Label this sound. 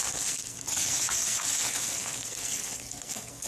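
packing peanuts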